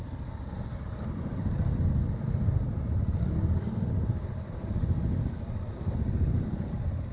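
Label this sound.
motorcycle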